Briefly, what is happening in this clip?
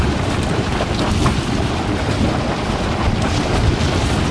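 Large hot spring gurgling constantly: a steady, dense churn of water, heaviest in the low range, without breaks.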